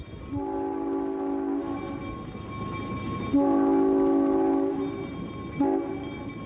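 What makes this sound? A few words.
train horn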